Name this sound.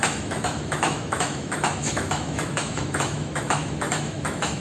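table tennis ball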